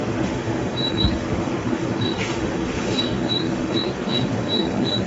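Touch controls of a glass-top electric hob beeping as it is switched on: a few single short high beeps, then from about three seconds in a steady run of beeps, a little over two a second.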